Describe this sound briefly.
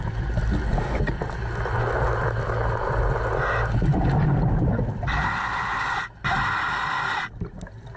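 Scuba diver breathing through a regulator, heard underwater.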